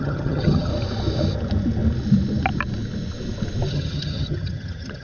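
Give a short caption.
Muffled underwater noise: a low, steady rumble of moving water.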